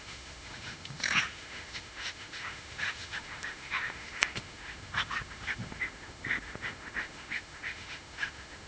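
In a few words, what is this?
dog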